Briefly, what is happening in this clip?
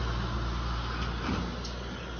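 Engine of a large road vehicle passing close by.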